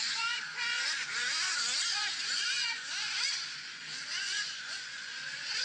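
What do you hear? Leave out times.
Several nitro RC buggy engines running at race speed, a high-pitched whine that keeps rising and falling as they rev and back off.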